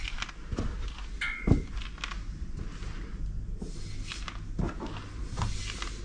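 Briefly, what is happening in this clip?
Footsteps and handling knocks from a handheld camera carried through rooms.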